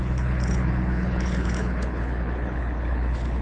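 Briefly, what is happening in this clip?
Spinning reel being cranked against a hooked trout on ultralight tackle.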